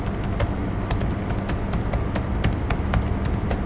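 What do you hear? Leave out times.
Typing on a computer keyboard.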